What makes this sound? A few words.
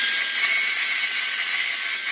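chop saw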